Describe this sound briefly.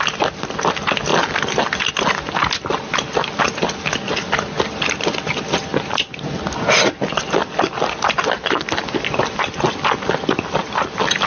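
Close-miked wet chewing and lip-smacking of a mouthful of spicy gopchang stir-fry with Chinese glass noodles: a steady run of quick sticky mouth clicks. There is a short pause.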